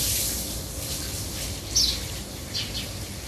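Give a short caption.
Garden ambience: a steady low rumble.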